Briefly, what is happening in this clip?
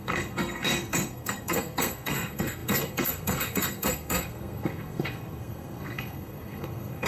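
Metal antenna mounting-bracket hardware clicking as nuts are run onto the bracket's bolts by hand.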